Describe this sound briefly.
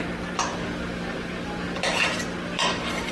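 A metal spoon clinking, tapping and scraping against a saucepan as mashed potato is scooped out.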